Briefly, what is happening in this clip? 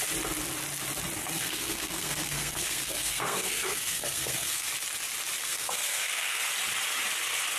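Shrimp, garlic and green onion sizzling in hot olive oil in a non-stick wok, with a spatula scraping and tapping the pan. A few light clicks come first.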